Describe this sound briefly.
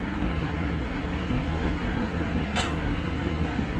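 Steady rumble of a tugboat's diesel engines, mixed with wind and rushing water.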